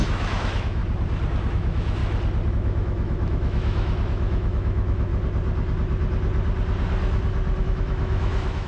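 Fishing boat's engine running steadily under way, with wind on the microphone and water splashing along the hull. The engine is throttled back right at the end as the boat slows at the fishing spot.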